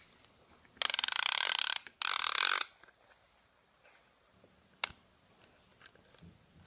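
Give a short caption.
Fishing reel's click-and-pawl ratchet buzzing as a 3D-printed plastic spool is spun by hand, in repeated spins. There are two longer runs early on.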